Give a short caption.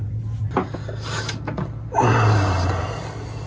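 Braided line and the whisker pole's fittings being handled while a stopper knot is tied and pulled tight.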